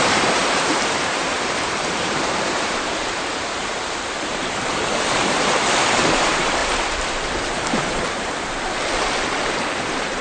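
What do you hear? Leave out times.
Coconut milk simmering in a frying pan with fish and vegetables.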